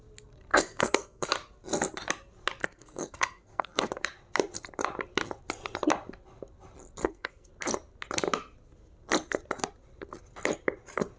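A nearly empty plastic chili sauce squeeze bottle being squeezed hard over and over, crackling and sputtering in short irregular spurts as air and the last of the sauce squirt out.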